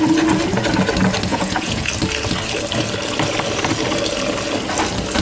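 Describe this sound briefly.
Kitchen faucet running steadily into a stainless steel sink while a frying pan is scrubbed with a sponge, the pan now and then clattering against the sink.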